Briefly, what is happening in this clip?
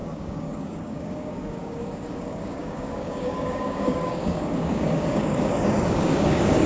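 ONCF Z2M double-deck electric multiple unit approaching along the platform.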